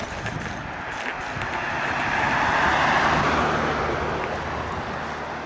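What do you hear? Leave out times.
Whine of a Savage 5.9 XL RC truck's Flux brushless electric motor and drivetrain at speed.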